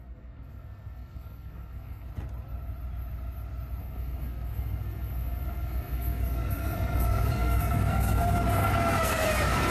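CSX freight train's diesel locomotives approaching and passing close by: a low rumble that grows steadily louder, with a whine that dips slightly in pitch as the lead units go past near the end.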